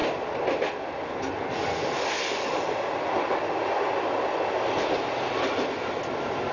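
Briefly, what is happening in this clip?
Hankai Tramway streetcar running on its rails, heard from on board: a steady rumble of wheels on track with occasional clicks.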